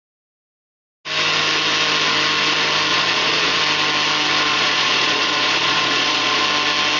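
Electric mixer grinder running at full speed, grinding sun-dried corn kernels into flour: a loud, steady motor hum with grinding noise that starts suddenly about a second in and cuts off near the end.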